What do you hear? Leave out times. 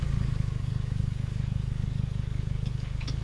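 Subaru WRX's turbocharged flat-four engine running through a Tomei cat-back exhaust as the car accelerates away.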